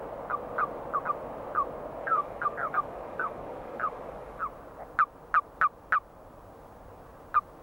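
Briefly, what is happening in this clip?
A chorus of edible frogs (the green frog proper).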